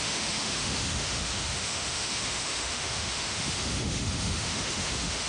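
Torrential storm rain pouring down in a loud, steady rush, with a low rumble underneath.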